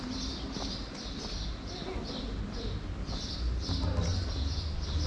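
Rhythmic high-pitched chirping, about two to three short chirps a second, repeating evenly over a low background rumble.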